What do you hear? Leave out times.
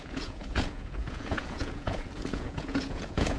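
Mountain bike riding down a dirt trail: steady tyre noise over the ground, broken by frequent clicks and knocks as the bike clatters over bumps and roots.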